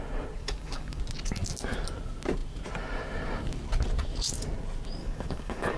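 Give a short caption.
Irregular handling noise: small metal medallion coins clicking and clinking, with crinkling of card and foil packaging.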